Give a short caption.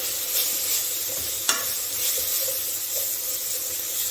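Onion, garlic paste and ground spices sizzling in hot oil in an enamel pot while a spoon stirs and scrapes them round, with two sharper knocks of the spoon against the pot.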